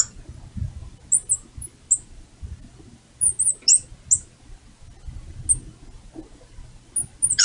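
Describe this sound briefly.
Felt-tip marker squeaking on a glass lightboard as it writes: faint, short high-pitched squeaks scattered throughout.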